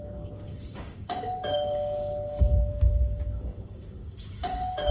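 Two-tone ding-dong doorbell chime rung twice, about a second in and again near the end, each time a higher note dropping to a lower note that rings on. A couple of low thuds come between the two rings.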